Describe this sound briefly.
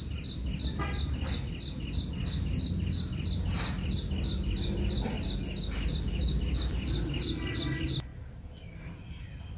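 Birds calling outdoors over a low wind rumble on the microphone.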